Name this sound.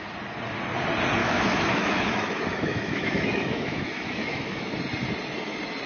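freight train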